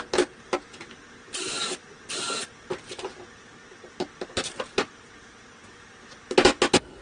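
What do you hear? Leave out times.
Rapid bursts of tool clatter as pallet-wood slats are fastened to a wooden frame.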